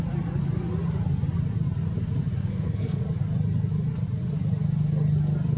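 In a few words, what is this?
engine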